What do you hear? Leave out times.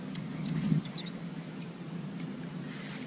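Paddling a canoe: the paddle dipping and pulling through the water.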